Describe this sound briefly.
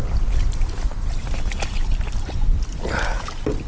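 Handling and water noise on a fishing kayak over a steady low rumble.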